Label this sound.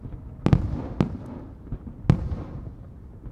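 fireworks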